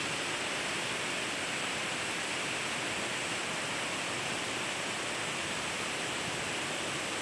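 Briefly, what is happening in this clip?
Waterfall rushing steadily: an even, unbroken hiss of falling water and spray.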